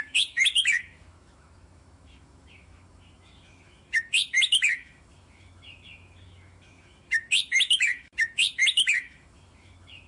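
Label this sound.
bulbul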